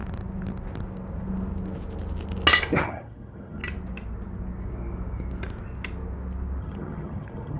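Steel pry tool clinking and scraping against the hardened steel neck of a KYB strut body as its crimped lip is levered open bit by bit. One loud metallic clink about two and a half seconds in, then a few lighter ticks, over a steady low hum.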